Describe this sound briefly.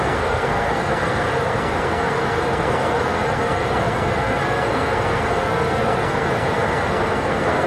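Scania L113CRL buses' diesel engines idling steadily.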